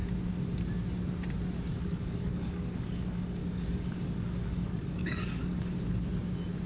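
Steady cabin noise of an Airbus wide-body airliner taxiing, its jet engines at idle with a steady low hum and rumble, heard from inside the cabin by the wing. A brief hiss about five seconds in.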